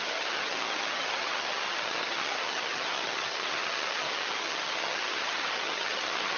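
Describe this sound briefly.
The Foroglio waterfall making a steady, even rush of falling water.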